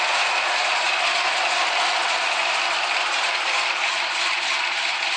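Ford 5.0-litre (302) small-block V8 idling, heard up close under the hood as a steady mechanical clatter with little low rumble.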